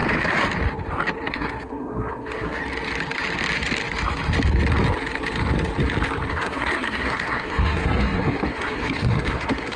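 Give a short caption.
Battery-powered toy ride-on motorcycle driving over gravelly dirt: its hard plastic wheels roll and crunch steadily with the small electric drive running.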